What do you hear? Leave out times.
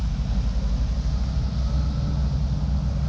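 Steady city traffic passing on a wet road, under a heavy, constant low rumble of wind buffeting the microphone.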